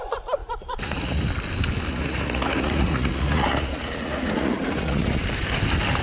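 Mountain bike ridden down a dirt forest trail, heard from a camera on the rider: a steady rush of wind on the microphone, mixed with tyre noise on dirt and leaves and the bike rattling over bumps. It starts about half a second in, after a short pitched sound.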